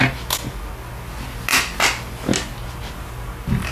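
A few faint, scattered clicks and knocks of a person moving about a small room as he gets up from his desk and walks away.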